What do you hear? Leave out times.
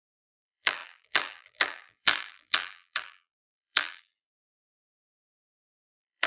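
Kitchen knife chopping garlic and onion on a bamboo cutting board: a few single knocks.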